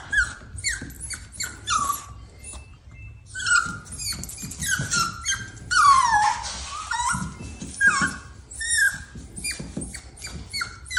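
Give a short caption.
Cavalier King Charles Spaniel puppy whining and crying over and over, short high cries one after another with a few longer, louder ones, out of fear of going down the stairs.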